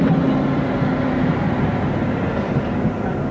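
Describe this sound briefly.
Steady engine and road noise heard from inside a moving vehicle's cabin: a constant drone with a few steady humming tones, and faint voices now and then.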